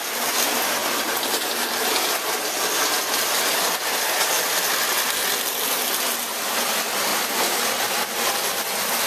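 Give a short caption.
Three-rail O-gauge toy electric trains running on tinplate track.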